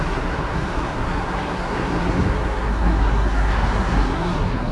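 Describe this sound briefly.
Wind buffeting the microphone of a camera mounted on the hood of a moving Jeep Wrangler, mixed with its engine and tyre noise.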